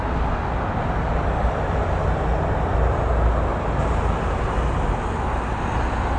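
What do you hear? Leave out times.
Busy street traffic: a continuous wash of passing cars with a low rumble, swelling and easing gently.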